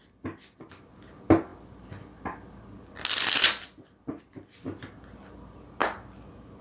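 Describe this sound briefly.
A deck of tarot cards being shuffled by hand.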